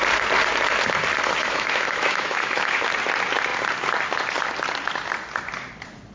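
Audience applauding. The clapping thins out and dies away about six seconds in.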